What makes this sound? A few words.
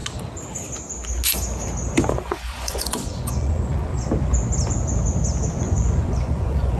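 soda can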